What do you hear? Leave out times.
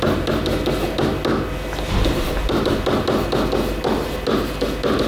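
Marker writing capital letters on a whiteboard.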